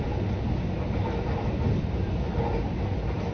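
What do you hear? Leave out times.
Steady rumble of a passenger train running along the track, heard from inside the carriage.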